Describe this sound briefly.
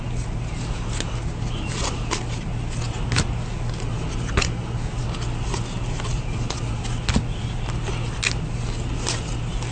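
A stack of trading cards being flipped through by hand: card stock sliding and clicking against card in short irregular strokes.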